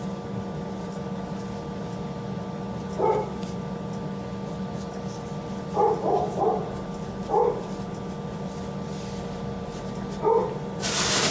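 A dog barking in short single barks and a quick run of three, about seven in all, over a steady low hum. Shortly before the end a brief rustle of about a second.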